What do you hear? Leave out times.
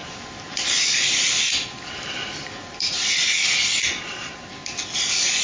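Knife blade drawn stroke by stroke along a folding pocket diamond sharpening steel, honing the edge.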